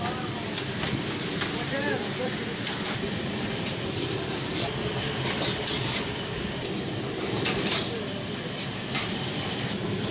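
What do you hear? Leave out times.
Steady rushing noise of high-pressure wok burners and kitchen extraction running in a commercial Chinese kitchen, with scattered metal clanks of a ladle against a wok as greens are stir-fried.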